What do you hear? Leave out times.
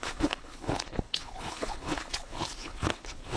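Close-miked biting and chewing of shaved ice.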